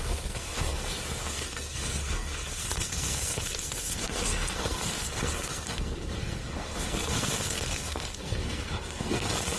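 Reformed blocks of pressed iron oxide powder and cornstarch being crushed and crumbled: a steady gritty crackling full of small cracks, with one sharper crack about three seconds in.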